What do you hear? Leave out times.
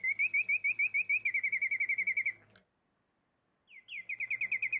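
Antique French mechanical singing bird warbling: its bellows-blown piston whistle chirps in rapid repeated trills. There are two phrases.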